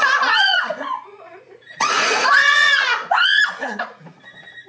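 Two long, loud, high-pitched screams: the first dies away about a second in, and the second runs from about two seconds to nearly four. Near the end a phone ringtone sounds faintly.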